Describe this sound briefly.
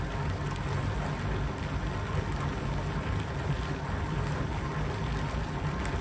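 Three small DC motors turning a 3D-printed plastic bearing, with BBs as its rolling elements, under a hanging load of about 25 lb: a steady whir and rumble of motors and bearing running.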